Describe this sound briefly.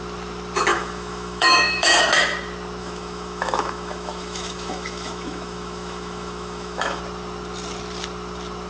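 A metal spoon and a stainless steel canning funnel clinking against glass canning jars as diced onion is spooned in.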